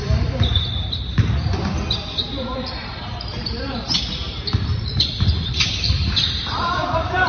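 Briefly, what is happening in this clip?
Basketball game on a hardwood gym floor: the ball dribbling and bouncing, brief high sneaker squeaks, and players' voices calling out, all echoing in a large hall.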